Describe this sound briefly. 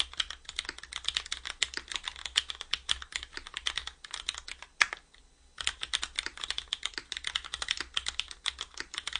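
Steady, fast typing on a BAEBAE tenkeyless custom mechanical keyboard with lubed Cherry MX Nixie switches, an aluminium plate and GMK doubleshot keycaps: a dense run of keystroke clacks.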